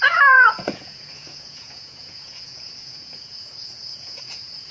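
Steady high-pitched chirring of crickets. A short, loud, falling call cuts across it about half a second in, followed by a small knock.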